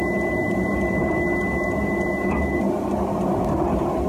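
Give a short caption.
Steady hum inside the cab of a Nottingham Express Transit tram standing at a platform.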